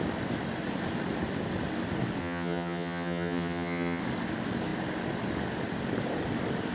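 Steady, loud background rumble of a shelter kennel room, with no single event standing out.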